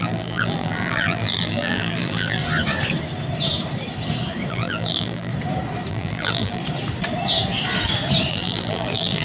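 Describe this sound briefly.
A busy chorus of house crows and smaller birds calling over one another while they feed, with a steady stream of short, high chirps over repeated lower calls and some wing flaps.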